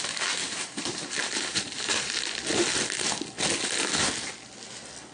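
Bubble wrap crinkling and crackling as it is unwrapped and pulled off by hand, dying down about four and a half seconds in.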